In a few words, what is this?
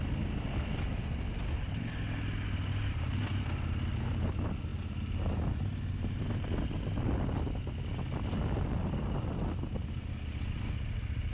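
motorcycle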